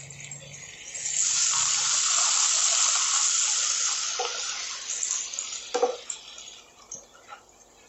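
Wet onion-garlic paste sizzling in hot oil as it is stirred into frying banana stem with a wooden spatula. The sizzle rises about a second in, holds for a few seconds and dies away, with two knocks of the spatula against the pan.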